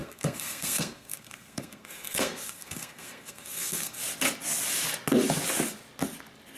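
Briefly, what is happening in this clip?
Packing tape on a cardboard box being slit and torn with a folding knife: irregular scraping, ripping and crinkling with a few sharp knocks.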